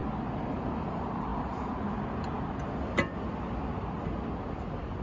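Car fuel cap clicking as it is screwed tight, then a sharp snap about three seconds in as the fuel filler door is pushed shut. Underneath is a steady background rumble.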